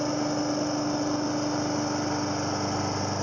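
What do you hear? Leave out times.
John Deere JS60 push mower's Briggs & Stratton engine running at a steady speed.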